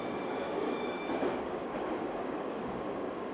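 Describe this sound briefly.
Metrowagonmash 81-740.4/741.4 'Rusich' metro train running at speed, heard from inside the car as a steady, loud rumble of wheels on rail.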